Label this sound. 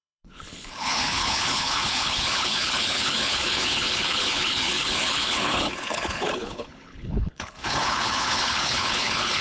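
ice auger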